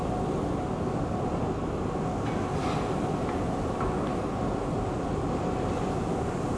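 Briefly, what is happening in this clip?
Stockholm metro train noise.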